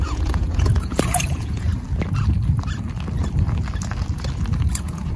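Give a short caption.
Low, steady wind rumble on the microphone, with scattered sharp clicks and light splashing as a northern pike is held at the surface of an ice-fishing hole.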